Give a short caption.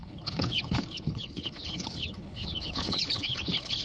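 Baby chicks peeping constantly, a dense run of short, high-pitched cheeps.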